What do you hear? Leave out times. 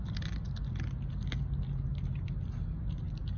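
A dog chewing a raw chicken leg quarter, bone and all.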